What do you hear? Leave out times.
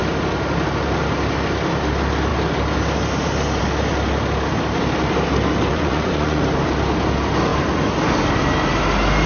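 International DT-466 turbo diesel running the Hale fire pump.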